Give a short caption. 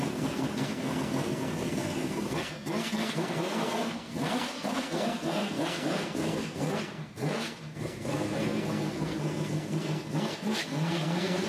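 Rotary engine in a modified Lexus GS sedan idling steadily.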